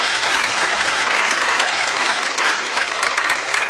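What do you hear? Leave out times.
Audience applauding.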